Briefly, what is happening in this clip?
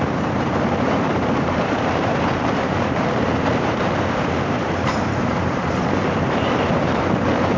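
Harley-Davidson Fat Boy's V-twin engine running steadily at cruising speed, under a constant rush of wind and road noise.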